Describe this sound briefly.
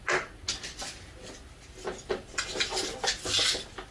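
A power cord being wound around the cord-wrap hooks on the back of a hard-plastic electric space heater: scattered rustling, light taps and clicks of cord against plastic.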